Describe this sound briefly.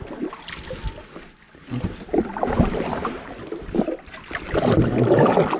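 Paddles dipping and splashing through the water beside a small paddled river boat, in irregular strokes with occasional sharp knocks.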